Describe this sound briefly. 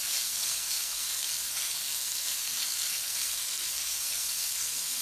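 Cut asparagus sizzling steadily in hot oil in a wok.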